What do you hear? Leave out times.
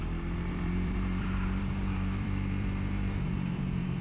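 Honda CBR150R's single-cylinder engine pulling at steady cruising revs on the highway.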